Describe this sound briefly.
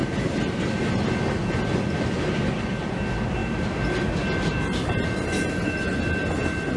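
Canadian Pacific freight train's cars rolling steadily past, a heavy rumble with wheels clacking over the rails. A steady high-pitched ringing runs over it.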